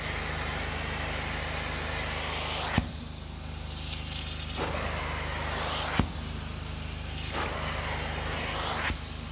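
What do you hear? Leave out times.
Steam-cleaning (hot water extraction) machine running steadily, its upholstery hand tool hissing with spray and suction as it is drawn over a fabric cushion in strokes.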